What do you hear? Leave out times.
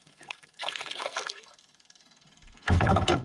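Water splashing and sloshing against a canoe in irregular bursts.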